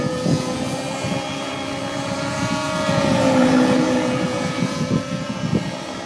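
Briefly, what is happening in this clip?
Align T-Rex 700N nitro RC helicopter flying overhead.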